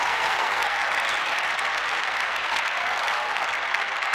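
Tennis crowd applauding at the end of a point, steady clapping with a few voices calling out.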